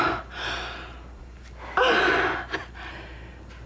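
A woman gasping: a breathy intake at the start, then a sharper voiced gasp with a falling pitch about two seconds in.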